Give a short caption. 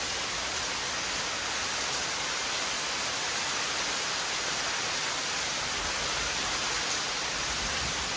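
Heavy rain falling steadily as a dense, even hiss.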